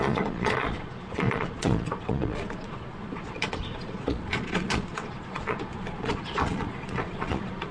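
Scattered clicks and knocks of hands working the fuel pump fitting loose from the top of a plastic fuel tank, sharper in the first two seconds and lighter and sparser after, over a faint steady low hum.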